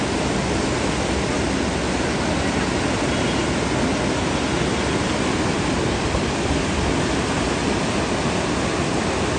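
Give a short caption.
Steady, even rush of a flooded river in full spate, with no breaks or changes.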